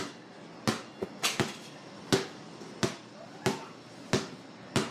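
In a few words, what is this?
basketball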